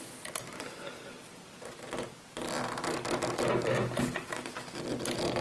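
Handling noise as metal crimp connectors on a mains cable are pushed onto the power-inlet prongs in an old film projector's base: faint scratching and small clicks. It is quiet for a moment about half a second in, then the scratching grows busier.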